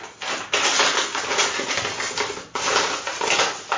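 Packaging crinkling and rustling as a white mailer is handled and torn open by hand, in loud bursts with a brief pause about two-thirds of the way through.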